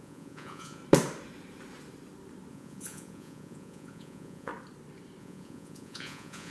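A hot-sauce bottle set down on the table with one sharp knock about a second in, then a few faint slurps of noodles and scrapes of a fork in a plastic bowl, over a steady low hum.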